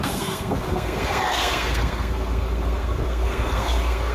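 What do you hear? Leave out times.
Road noise of a car driving, heard from inside the cabin: a steady rumble of engine and tyres with some wind noise.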